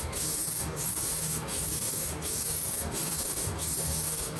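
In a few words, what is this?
spray can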